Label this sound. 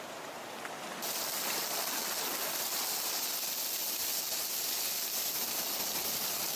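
frying fish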